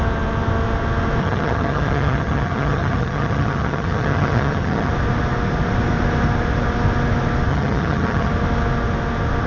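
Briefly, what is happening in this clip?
Electric motor and propeller of a 900mm Popwing FPV flying wing running at steady throttle in flight: a steady whine of several fixed tones over a constant rushing hiss.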